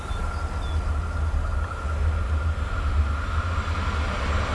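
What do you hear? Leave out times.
An Intercity push-pull train running past at speed, led by its control car and pushed by an electric locomotive.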